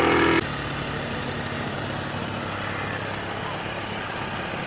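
Small model aircraft engine running loud and fast, stopping abruptly under a second in; a fainter, lower engine sound then runs on steadily, like an engine idling.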